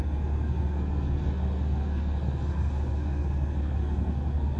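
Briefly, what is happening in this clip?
Heavy forage truck's diesel engine idling steadily close by, with a skid loader working.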